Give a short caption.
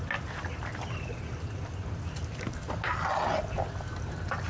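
Wet salad being mixed in a wooden mortar with a pestle and metal spoon: sloshing, stirring noises with sharp clicks of wood and metal against the mortar.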